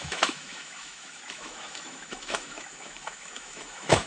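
Footsteps and snapping twigs as hikers scramble through dense jungle brush and fallen branches, with a few sharp cracks and a heavier thump near the end, over a faint steady high-pitched hum.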